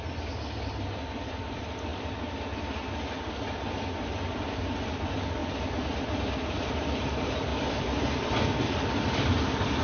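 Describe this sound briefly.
Class 26 diesel-electric locomotive with its Sulzer six-cylinder engine running, approaching and passing close by at low speed hauling coaches.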